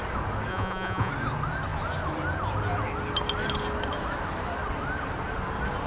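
A faint emergency-vehicle siren in yelp mode, its rising-and-falling wail repeating about three times a second.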